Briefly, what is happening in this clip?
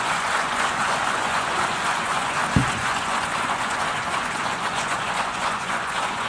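Audience applauding.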